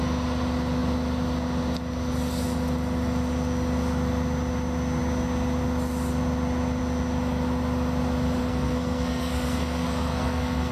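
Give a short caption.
Trolleybus riding, heard from inside the passenger cabin: a steady electric hum with two constant tones over road and tyre noise.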